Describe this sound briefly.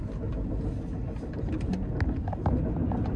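Steady rolling rumble inside a moving Amtrak Superliner passenger car, with scattered clicks and knocks from the wheels, track and car body.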